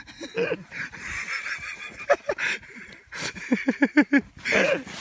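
A man laughing: a quick run of short, pitched bursts about three and a half seconds in, and more laughing near the end, with a few knocks from the handheld phone.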